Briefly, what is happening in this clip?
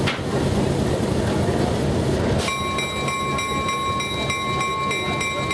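EMD NW2 diesel switcher's V12 engine running as the locomotive rolls slowly past.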